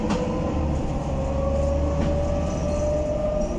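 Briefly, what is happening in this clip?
Irisbus Citelis 18 articulated bus accelerating hard, heard from inside the cabin: over a steady low rumble, the engine and transmission note climbs slowly in pitch.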